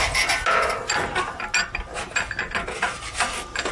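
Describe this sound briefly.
Steel bench vise being worked: its sliding T-handle clanks and rattles as the screw is turned, with metallic scraping and ringing knocks as aluminium sheet clamped in the jaws is bent over by hand.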